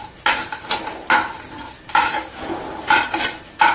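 A steel spoon scraping and clinking against a thin aluminium pan as nuts are stirred and fried, a stroke about every second with a short metallic ring, over a faint sizzle.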